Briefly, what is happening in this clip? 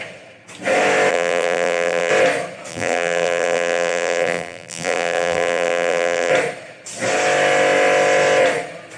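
Electric pressure-washer pump spraying water onto a split AC indoor unit's coil.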